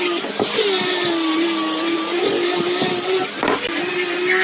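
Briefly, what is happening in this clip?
Handheld electric angle grinder with a sanding disc running and sanding wood, its whine wavering and dipping in pitch as the disc is pressed into the wood. A few sharp knocks are heard along the way.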